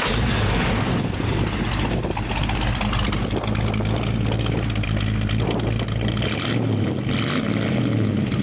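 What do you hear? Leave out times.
Chevrolet 350 small-block V8 with headers and dual exhaust starting up and idling, with several short revs that raise and drop the pitch.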